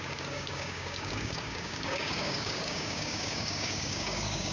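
Steady rain falling on a flooded street, an even hiss with scattered small drop ticks. A low rumble builds near the end.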